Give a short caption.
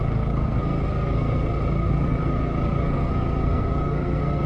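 Motorcycle engine running at a steady cruise with a steady whine, heard over wind at a helmet-mounted microphone.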